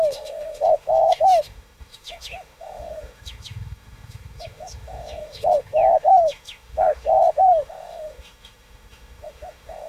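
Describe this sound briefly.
A dove cooing in bouts of several quick coos, four bouts in all, with thin chirps of other small birds in the background.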